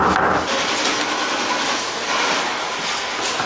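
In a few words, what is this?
door knock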